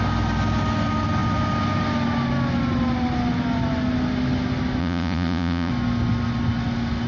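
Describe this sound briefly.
Self-propelled forage harvester chopping maize for silage, with a tractor running alongside: a loud, steady machine drone with a high whine.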